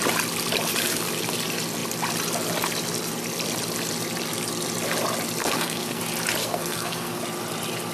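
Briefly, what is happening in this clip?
Water trickling steadily into a mud wallow, with a few brief soft splashes scattered through as a pot-bellied pig shifts in the wet mud.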